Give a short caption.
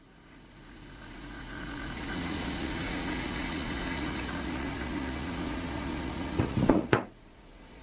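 Bench grinder's stone wheel grinding the steel of an old axe head: a loud, high grinding with a few abrupt breaks.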